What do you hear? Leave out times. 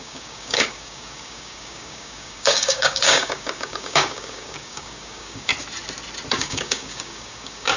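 Scattered small clicks and light clatter as the memory retaining clips of a 2012 MacBook Pro are released and the laptop memory modules are pulled out and handled, with no steady sound between.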